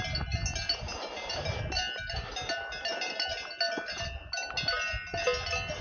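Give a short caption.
Bells on grazing cattle clanging irregularly, several bells at different pitches ringing and overlapping.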